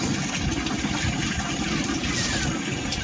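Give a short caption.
Wet chewing and slurping of a juicy araza fruit close to the microphone, a steady wet hiss with small smacking clicks.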